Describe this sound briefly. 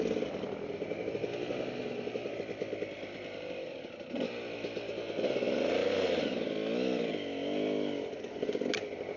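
Dirt bike engine revving up and down with constant throttle changes on a rough trail.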